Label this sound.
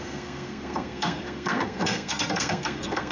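ratchet wrench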